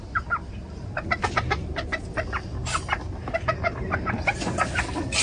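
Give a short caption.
Hen clucking quietly, a steady run of short, soft clucks.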